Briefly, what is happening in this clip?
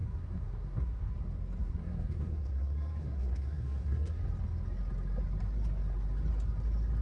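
UAZ off-road vehicle driving over a rough, rocky mountain track, heard from inside the cabin: a loud, steady rumble of engine and road, with occasional sharp knocks and rattles from the bumps.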